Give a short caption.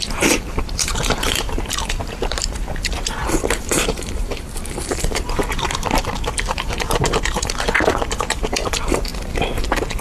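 A person eating close to the microphone: repeated bites and chewing, with irregular sharp clicks, a few of them much louder than the rest.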